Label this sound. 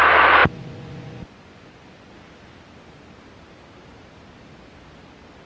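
aircraft radio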